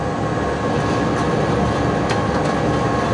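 Automated investment-casting shell-building machine running: a steady mechanical noise with a faint hum, getting a little louder about half a second in.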